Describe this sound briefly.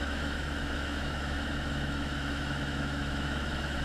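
Piper Colt's four-cylinder Lycoming O-235 engine and propeller running steadily in flight, a constant loud drone heard from outside the cabin.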